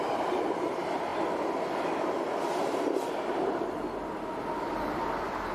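VIA Rail passenger train passing close by at speed: the steady rolling noise of coach wheels on the rails. About three and a half seconds in, the rear F40PH-2D diesel locomotive goes by and adds a low rumble.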